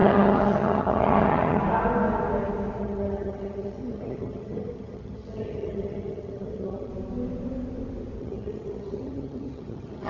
Catania, IT, San Benedetto - Nuns praying
The perpetual prayers to the Blessed Sacrament of the Benedictine nuns of San Benedetto.
Tascam RD-2d, internal mics.
Sicily, Italy, 23 February, 13:00